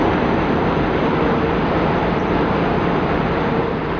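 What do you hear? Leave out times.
A tugboat's Nohab Polar diesel engine drones steadily under wind and water noise.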